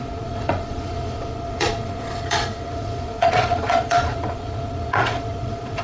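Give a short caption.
Metal offset spatula sweeping across cream-filled pastry molds to level them: scattered light clicks and scrapes as the blade meets the molds.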